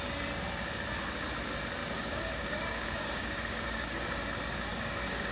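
Engine running steadily at idle: a constant low drone with a faint, steady high whine over it.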